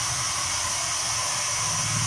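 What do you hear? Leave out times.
Hand-held hair dryer blowing steadily with a constant airy hiss, used to dry the water-based ink on screen-printed fabric.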